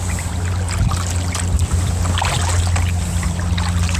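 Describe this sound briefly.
Kayak paddle dipping into canal water.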